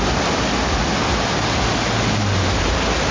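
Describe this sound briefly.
Small waves washing up the sand at the water's edge, a steady rush of surf, with a low, uneven rumble of wind on the microphone.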